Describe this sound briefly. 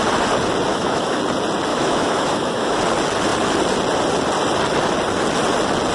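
Steady wind noise rushing over the phone microphone on a moving mini motorbike.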